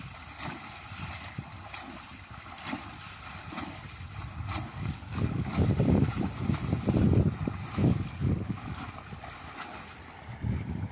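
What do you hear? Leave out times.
A horse pawing at shallow river water with a front hoof, splashing again and again, over the steady wash of the river.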